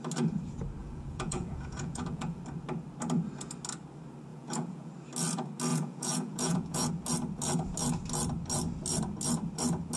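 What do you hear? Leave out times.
Hand ratchet clicking as it runs the nut down onto the upper stud of a front shock absorber.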